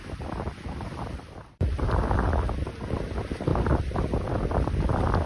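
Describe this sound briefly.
Wind rumbling on the microphone over a small open boat moving across water, with water splashing at the hull.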